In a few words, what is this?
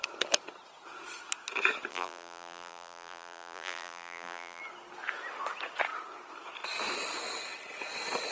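footsteps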